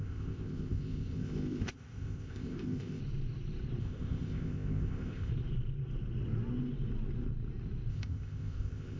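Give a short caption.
ATV engine running under way on a dirt trail, its note swelling and easing in short rises and falls with the throttle.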